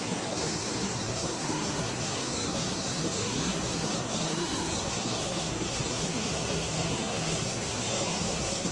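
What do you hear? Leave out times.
Engine and airflow noise inside the cabin of a light high-wing aircraft in flight: a loud, steady drone with a low hum, unchanging throughout.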